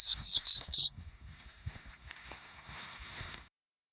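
Small bird chirping: a quick run of high notes, several sliding downward, ending about a second in. Faint rustling follows, then the sound cuts to silence near the end.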